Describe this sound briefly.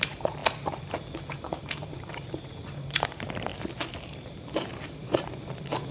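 Close-miked eating: a person biting into and chewing a soft-bun burger with meat patty, lettuce and cucumber. Many short wet clicks and crunches come irregularly throughout.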